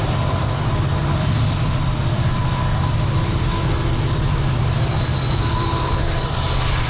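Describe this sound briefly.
Norfolk Southern intermodal freight train rolling past: a steady rumble of wheels on rail.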